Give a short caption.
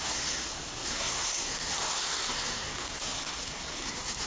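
Dry fallen leaves crunching and rustling underfoot.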